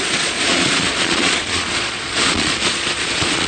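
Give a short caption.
A thin plastic bag crinkling and rustling as it is twisted shut and handled.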